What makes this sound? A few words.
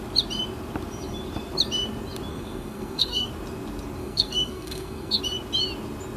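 goldfinch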